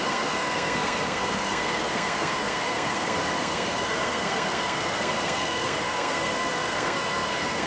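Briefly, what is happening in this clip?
Loud, steady aircraft engine noise with a constant high whine, as heard from aboard the filming aircraft.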